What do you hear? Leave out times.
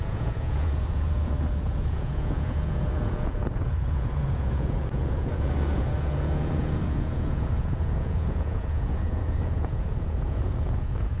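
Motorcycle riding at speed, with heavy wind rumble on the camera microphone over the engine note. The engine's pitch rises and falls slowly as the rider opens and closes the throttle.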